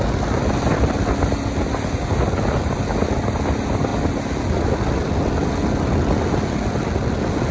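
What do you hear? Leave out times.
Wind buffeting the microphone aboard a motorboat running at cruising speed, over the steady drone of its engine and the rush of water past the hull.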